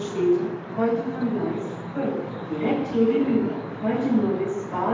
Mannheim Hbf, Willy-Brandt-Platz, Mannheim, Deutschland - main station trains delay and cancelled
after the storm sabine the rail traffic in germany collapsed for some hours, here a recording of the main station mannheim with corresponding announcements.
zoom h6